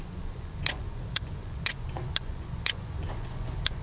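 Computer mouse button clicking, six short sharp clicks about half a second apart as spline vertices are placed one by one, over a steady low hum.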